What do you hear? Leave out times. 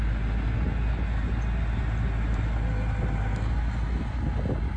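Heavy diesel earthmoving machinery running steadily.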